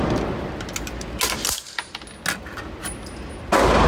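Metallic clicks and clacks of a 9mm firearm being handled, then a loud bang with a short echo near the end.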